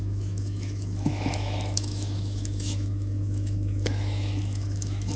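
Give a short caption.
A Siberian cat eating cooked chicken while the meat is torn apart by hand beside it: soft wet chewing and tearing with a few small clicks, over a steady low hum.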